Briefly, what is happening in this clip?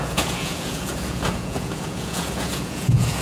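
Kitchen handling sounds over beef frying in a pan.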